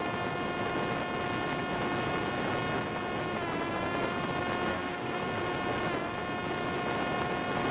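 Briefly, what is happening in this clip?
Parrot Disco fixed-wing drone's electric motor and pusher propeller, heard from on board as a steady high-pitched whine over wind rush on the microphone.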